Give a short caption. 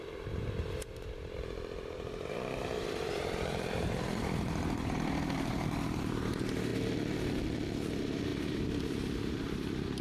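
Engine of a Gary Ward MX2 radio-controlled aerobatic plane running steadily.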